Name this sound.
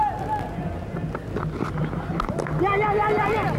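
cricket bat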